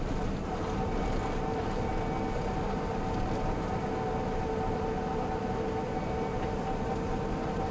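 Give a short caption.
Mercedes-Benz O305 city bus running with its diesel engine, a steady drone with a constant whine over a low rumble.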